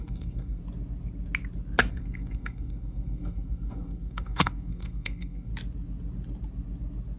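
A handful of sharp clicks and taps from small objects being handled, irregularly spaced and loudest about two and four and a half seconds in, over a steady low hum.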